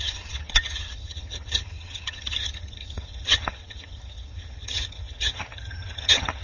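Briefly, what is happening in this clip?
Utility knife cutting asphalt shingles along a roof valley.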